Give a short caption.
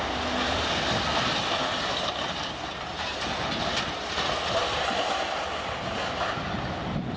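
Distant Liebherr scrap handlers working a ship: a dense, steady industrial din of machine engines and scrap metal.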